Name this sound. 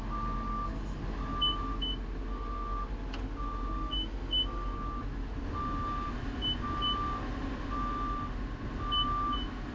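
backup alarm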